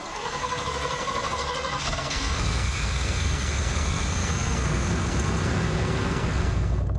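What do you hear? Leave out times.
Chevrolet 400 small-block V8 in a Chevy C50 tow truck firing up for the first time after years of sitting, on fuel poured into its carburetor.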